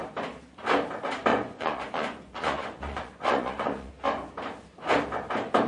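Soft, wet bread dough being mixed: a train of sticky slaps and squelches, about two to three a second, with a heavier thump about two and a half seconds in and another near the end.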